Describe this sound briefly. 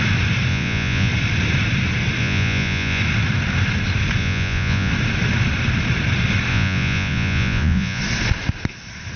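Honda CBR250R's single-cylinder engine pulling away from a standstill, its pitch climbing in steps as the rider shifts up through the gears.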